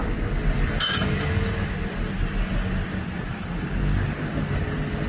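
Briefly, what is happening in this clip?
Metal tools and bicycle parts clinking and rattling as they are handled at a workbench.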